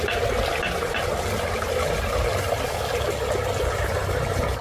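Water splashing as blue rubber gloves are swished and dipped in a shallow concrete water channel: a few small sharp splashes in the first second and a half, then a soft, steady water sound.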